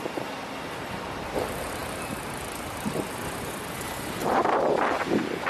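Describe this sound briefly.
Riding noise from a bike-share bicycle on city pavement: a continuous rush of wind and road noise with frequent small rattles and clicks from the bike.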